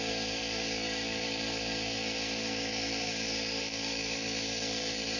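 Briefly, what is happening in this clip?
Air-fed gravity spray gun hissing steadily as it sprays single-stage paint, over a steady many-toned motor hum.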